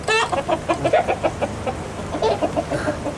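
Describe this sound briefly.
Backyard chickens clucking in quick runs of short notes.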